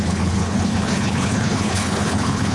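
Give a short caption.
A CSX coal train's GE diesel-electric locomotives passing close by: a loud, steady low engine drone with wheels rolling over the rails and a few sharp clanks.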